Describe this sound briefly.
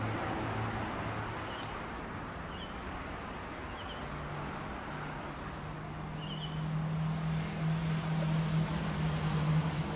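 Road traffic noise: a steady hum of passing cars.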